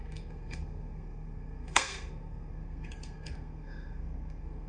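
A wall rocker light switch gives one sharp click about two seconds in, followed by a few faint lighter clicks, over a low steady hum.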